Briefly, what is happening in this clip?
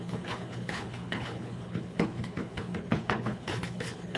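Two metal spatulas chopping and scraping ice-cream mix on a frozen steel cold plate. Quick, irregular clicking taps and rasping scrapes run over a low steady hum.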